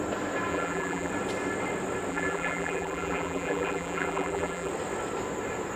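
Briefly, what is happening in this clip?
Passenger train rolling steadily past, its coaches running on the rails in an even rumble, with faint steady high tones over it.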